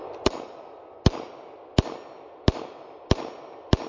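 Norinco 213 9mm Tokarev-pattern pistol firing six shots in a steady string, about one every two-thirds of a second, each shot followed by a short echo. The pistol is cycling through its 8-round magazine without a malfunction.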